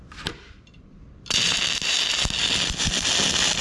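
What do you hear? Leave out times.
A few light clicks.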